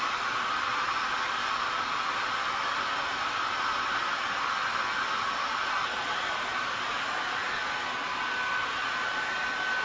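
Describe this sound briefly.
Small handheld hair dryer blowing steadily.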